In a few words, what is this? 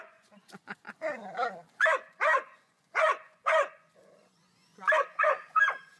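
dog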